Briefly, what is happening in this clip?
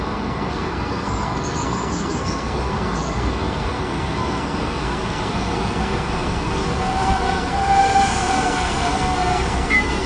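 Class 172 Turbostar diesel multiple unit approaching and running into the platform, growing steadily louder.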